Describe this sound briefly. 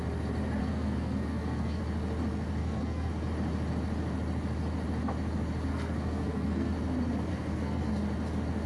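Cummins ISC diesel engine of a 1999 NovaBus RTS transit bus running steadily, heard from inside the passenger cabin as a low drone. A few light clicks from the cabin come through it.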